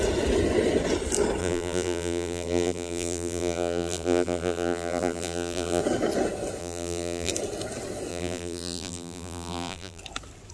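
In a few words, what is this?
gas torch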